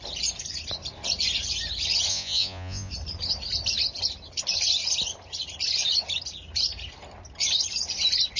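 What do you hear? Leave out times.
A flock of lovebirds chattering.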